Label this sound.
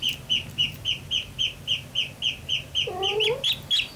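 duckling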